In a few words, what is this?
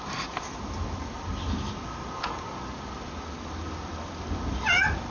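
cat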